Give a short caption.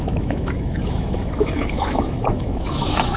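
Steady low rumble of wind and sea wash, with a few light clicks and taps as a spinning rod and reel are laid down on the rocks.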